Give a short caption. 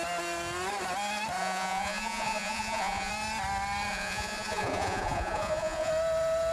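Onboard sound of a Formula 1 car's turbo V6 hybrid power unit, Mercedes-built in this Force India. Its pitch rises and falls with throttle and gear changes through the corners.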